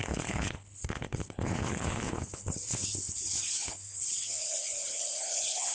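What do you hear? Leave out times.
Freight wagon rolling on steel rails.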